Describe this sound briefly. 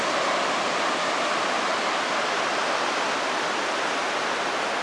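Ocean surf breaking and washing onto a sandy beach, a steady unbroken wash of waves.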